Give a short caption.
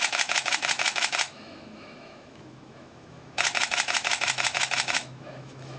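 Canon EOS DSLR body, lens removed, firing two bursts of continuous shooting.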